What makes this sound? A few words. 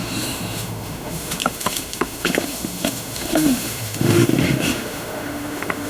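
buffalo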